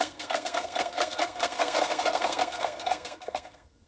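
Electric sewing machine stitching at a quick, steady rate, with rapid even needle strokes over a steady motor tone, stopping abruptly shortly before the end.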